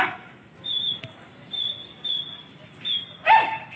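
Pigeon keeper's short, high whistle blown over and over, about once a second, to the flock circling overhead. Two louder falling cries cut in, one near the start and a sharper one about three and a half seconds in.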